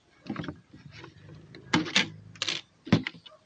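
Thin-walled clear plastic bottle being handled, its walls crackling with a string of sharp, irregular clicks.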